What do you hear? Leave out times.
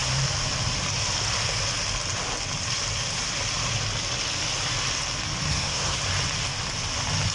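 Mutton pieces and fried onions sizzling steadily in hot ghee in a non-stick wok, stirred now and then with a spatula, at the bhuna (dry-frying) stage of the curry.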